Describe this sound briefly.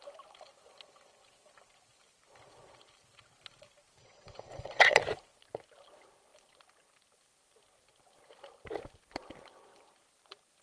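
Muffled water sounds heard through an underwater camera.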